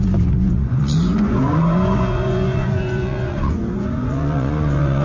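BMW M4's S55 3.0-litre twin-turbo inline-six accelerating hard from a standstill in a 0 to 100 km/h run. The engine note climbs steeply, holds flat at the top for over a second, drops sharply at an upshift, then climbs again. The driver later says he shifted late.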